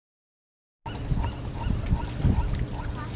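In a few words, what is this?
bird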